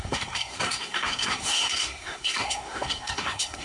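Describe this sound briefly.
Steel pull-up bar of an outdoor workout rig clanking in its fittings under a swinging body.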